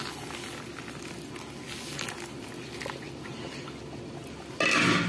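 Hot water being poured into a bowl of dry bulgur wheat, a faint steady splashing and trickling as the grains soak it up. About four and a half seconds in comes one sudden, much louder sound that dies away within about half a second.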